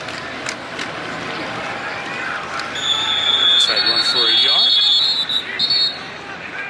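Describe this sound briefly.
Steady stadium crowd noise through a running play.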